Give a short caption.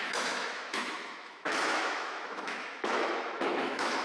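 Hockey puck being saucer-passed back and forth between two sticks.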